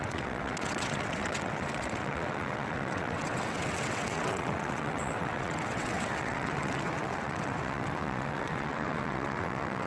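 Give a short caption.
Steady rushing roar of Class 4 river rapids about a hundred yards off.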